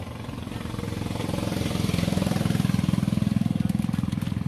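A small engine running close by with a rapid, even pulsing beat. It grows louder over the first two seconds and then holds steady.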